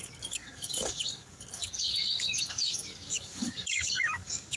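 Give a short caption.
Budgies chirping and chattering in a run of short, high chirps.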